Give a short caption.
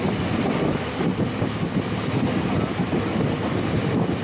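Electric-hauled express passenger train running at speed: a steady rumble with rapid, irregular clatter of the wheels on the rails.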